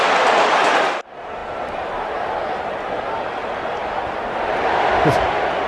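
Stadium crowd noise from a football match. A loud crowd roar cuts off abruptly just over half a second in at an edit, and a quieter, steady crowd murmur follows.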